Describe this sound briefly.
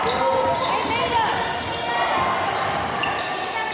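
Basketball being dribbled on a hardwood gym floor amid echoing voices of players and spectators in a large hall.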